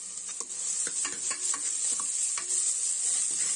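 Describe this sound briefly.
Chopped onions sizzling in hot sesame oil in an aluminium pressure cooker.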